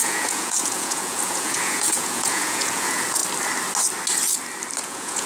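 A spoon stirring and scraping a thick, wet spice paste in a steel bowl, with sharp irregular clinks of metal on metal.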